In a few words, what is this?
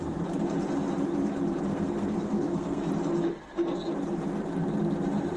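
milling machine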